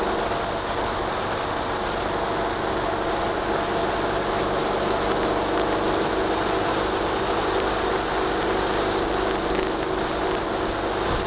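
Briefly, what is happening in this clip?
Ural Retro sidecar motorcycle's flat-twin engine running steadily at road speed, with wind and road noise.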